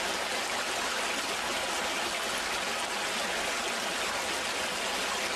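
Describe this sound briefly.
Shallow rocky stream rushing, a steady hiss of flowing water.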